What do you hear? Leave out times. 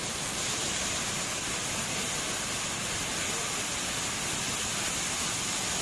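Floodwater rushing steadily: muddy water cascading over a bridge railing into a churning, swollen stream.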